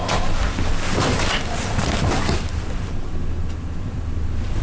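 A few light knocks and rustles, with a low steady hum underneath that grows slightly stronger in the second half.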